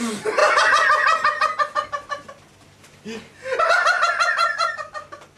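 A man's high-pitched, rapid cackling laugh in two bursts of about two seconds each, each starting with a short rising sound.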